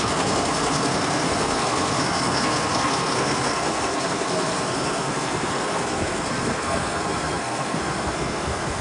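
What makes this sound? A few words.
embroidery machine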